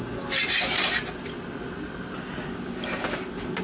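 A few light clicks and knocks of handling at an electric stove with a stainless steel cooking pot on it: a quick cluster about a second in and two more sharp clicks near the end, over a faint steady hum.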